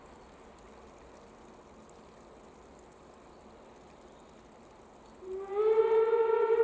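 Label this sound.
train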